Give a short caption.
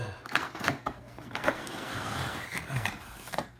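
Cardboard toy box being opened and its plastic packaging tray handled: irregular rustling and scraping of cardboard and plastic, with scattered sharp clicks and knocks.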